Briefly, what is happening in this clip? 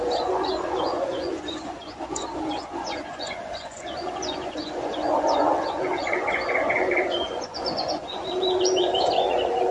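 Small songbirds chirping and twittering in quick runs of short, high notes, over a faint steady background hum.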